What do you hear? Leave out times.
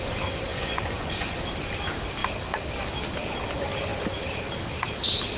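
Nocturnal insect chorus: several insects trilling steadily at high pitch, one of them in an even pulse, with scattered sharp clicks now and then.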